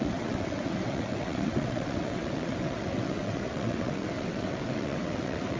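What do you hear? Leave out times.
Muddy flash-flood water rushing and churning down a swollen stream channel, a steady rush of water with no letup.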